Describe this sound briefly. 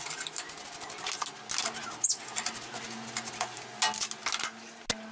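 Stiff paintbrush scrubbing and scraping dirt off the metal body of an old Elgin sewing machine, in irregular strokes with occasional metal clinks.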